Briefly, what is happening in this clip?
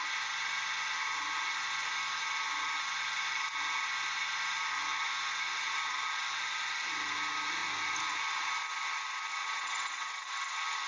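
Sieg SX2P mini mill spindle running at high speed with a steady high-pitched whine while a 3 mm end mill cuts a notch into the edge of a small gland nut on a rotary table.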